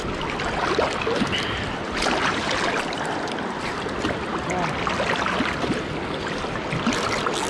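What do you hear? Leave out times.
Steady rush of the Kenai River's current flowing past, with a few sharp clicks from the rod and reel being handled.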